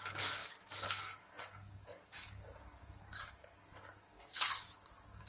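Crisp Bingo Yumitos red chilli potato chips being bitten and chewed: a string of short, sharp crunches about once a second, the loudest two near the end.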